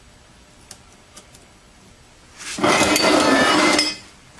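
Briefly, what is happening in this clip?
Light clicks of metal transmission parts being handled.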